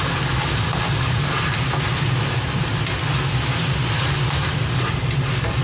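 Sweet and sour pork sizzling faintly in a frying pan as it is stir-fried in its sauce, with scattered clicks and scrapes of the turner against the pan.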